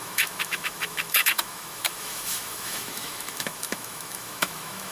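Scattered clicks and taps from operating a computer's keys and pointer: a quick cluster of clicks in the first second and a half, then single clicks about two seconds in, near four seconds and about four and a half seconds in.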